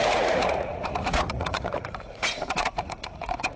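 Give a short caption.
Shotgun fire at close range.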